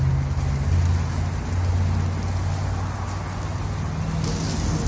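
Steaks sizzling and charcoal crackling inside a lidded Weber Smokey Joe charcoal kettle, a steady hiss with a constant low hum underneath.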